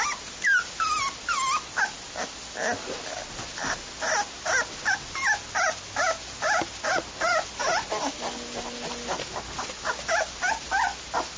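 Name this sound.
puppy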